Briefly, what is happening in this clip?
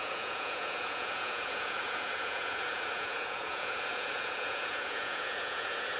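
Heavy-duty handheld hair dryer blowing on high heat, a steady rush of air with a whine that shifts in pitch several times as it is moved over the canvas.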